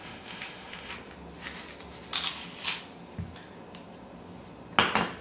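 Knife tip digging seeds out of a halved apple: a scatter of faint scrapes and small clicks, with one louder sharp knock a little after four and a half seconds in.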